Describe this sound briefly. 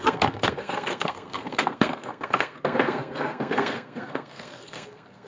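Foil trading-card packs crinkling and rustling as they are handled, with the cardboard of a hobby box being opened and the packs pulled out and stacked. Irregular crackling, with sharp crinkles all through.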